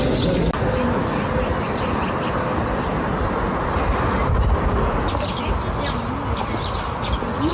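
Birds chirping in short calls over outdoor background noise, the calls coming more often in the second half. A brief low rumble sounds about halfway through.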